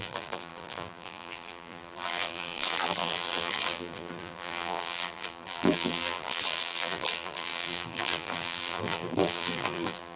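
Sewer inspection camera's push cable being fed by hand down a vent into the drain pipe: irregular knocks and clatters with short bursts of scraping as the cable and camera head move along the pipe.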